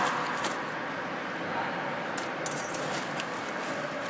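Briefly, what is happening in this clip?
Steady mechanical background noise, with scattered clicks and crinkles as flexible aluminium foil duct and a metal hose clamp are handled.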